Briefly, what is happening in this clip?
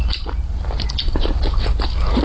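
Close-miked chewing and biting of braised pork belly: a steady run of short mouth clicks and smacks.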